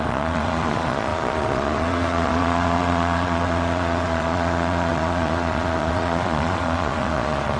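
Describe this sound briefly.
Paramotor engine and propeller running steadily in flight.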